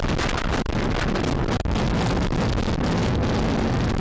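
Loud, steady road and wind noise inside a car moving at highway speed, as picked up by a dashcam, with many small knocks and rattles.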